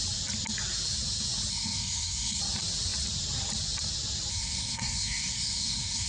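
A steady, high-pitched insect chorus of the forest, with a few sharp clicks: a loud one about half a second in and another about four and a half seconds in.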